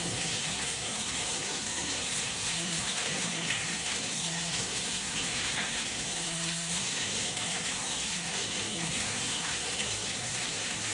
FX SaSc Heavy Water Splashes Canalisation Manhole Cover Splashing Far
Heavy Water Splashes Canalisation Manhole Cover Splashing Far
Canalisation, Cover, Far, Heavy, Manhole, Splashes, Splashing, Water